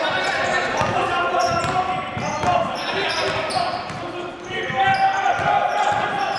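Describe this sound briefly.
A basketball bouncing on a hardwood gym floor, sharp knocks again and again, echoing in a large hall.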